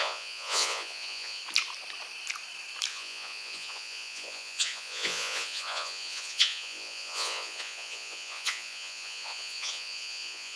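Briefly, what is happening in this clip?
Close-up chewing and wet mouth smacks of a person eating pork trotter and rice by hand, with short clicks and bites scattered through.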